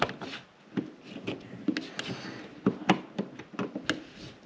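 Scattered clicks and light knocks of hand tools and metal parts being worked at a metal electrical box and its conduit fittings, at an irregular pace of a few a second.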